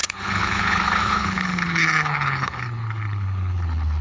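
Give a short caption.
Two-stroke petrol engine of an HPI Baja 5B large-scale RC buggy, heard from a camera mounted on the car.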